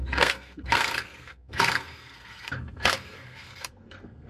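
Wrench spinning the lug bolts out of a BMW M5's front wheel, in four short bursts over a few seconds.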